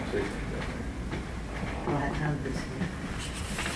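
Steady low hum of a large meeting hall, with faint, indistinct murmured talk.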